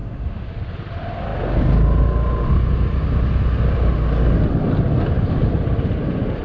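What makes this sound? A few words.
scooter engine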